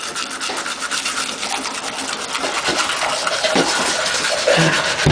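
Manual toothbrush scrubbing teeth up close, a rapid run of scratchy back-and-forth bristle strokes. A bump sounds near the end.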